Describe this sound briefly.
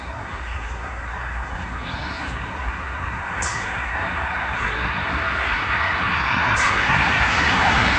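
A vehicle going past.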